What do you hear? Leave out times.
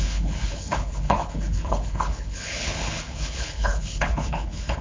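Wet cloth rubbing and wiping over a wall light switch and the wall around it, faint irregular strokes.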